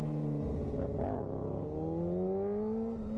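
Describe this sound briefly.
Kawasaki ZX-6R sportbike's inline-four engine running at a steady speed under the rider.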